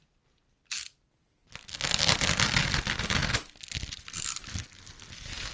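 Clear plastic bag wrapping being pulled apart and torn open by hand: a brief sharp rip about half a second in, then a couple of seconds of loud continuous crinkling and tearing, easing into lighter rustling.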